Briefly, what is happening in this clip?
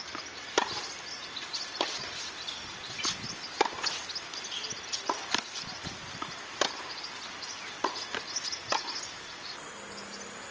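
Tennis rally on a hard court: a quick string of sharp pops from racket strokes and ball bounces, some much louder than others.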